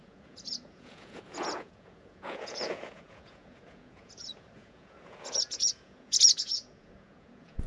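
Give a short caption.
Short, high chirps repeating in quick runs from newly hatched bird chicks in the nest, one gaping for food.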